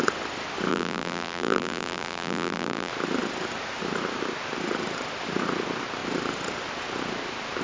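A domestic cat purring softly, close to the microphone, while rubbing its face against a hand. The purr swells and fades at an even pace with its breathing.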